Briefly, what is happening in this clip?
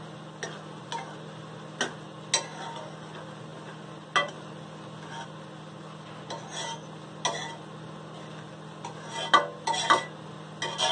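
A metal spatula stirring and tossing vermicelli in a non-stick kadai.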